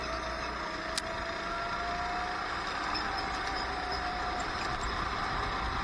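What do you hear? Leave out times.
Racing kart engine heard from the driver's seat, low in revs coming out of a corner.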